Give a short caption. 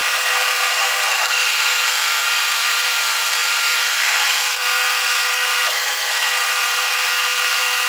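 Boxford metal lathe running under power with its carriage feeding along the leadscrew on temporarily repaired half nuts.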